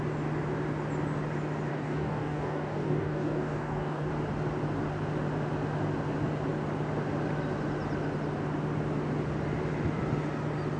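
Electric train at the station giving a steady hum with one constant low tone over a rumbling noise.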